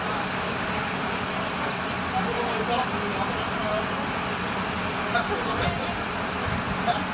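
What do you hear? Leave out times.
Steady hum of an idling fire engine under indistinct chatter of people standing nearby.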